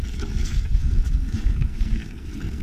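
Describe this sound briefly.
Mountain bike riding fast over a rough gravel forest trail: a steady low rumble of tyres and wind on the microphone, broken by frequent clicks and clatters as the bike jolts over stones.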